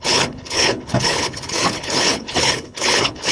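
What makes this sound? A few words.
scraping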